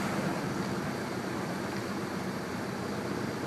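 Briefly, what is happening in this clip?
Water taxi's motorboat engine running steadily under way, mixed with the rush of its churned wake water.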